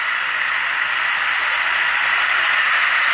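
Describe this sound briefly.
Massey Ferguson tractor pulling a mounted reversible plough through the soil, heard as a steady noisy wash of sound with no clear engine note.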